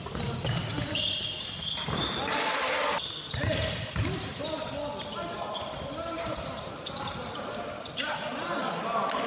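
Basketball game in an echoing gym: the ball bouncing on the court, with players calling out to each other. There is a brief burst of noise about two and a half seconds in.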